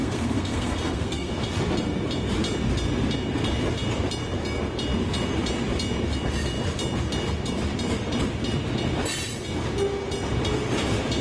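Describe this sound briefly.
Loaded centerbeam freight cars rolling past, their wheels clacking over the rails, while the crossing's cast-iron WRRS mechanical bell rings with steady, rapid strokes.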